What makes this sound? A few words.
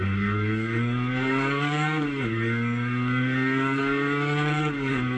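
motorcycle engine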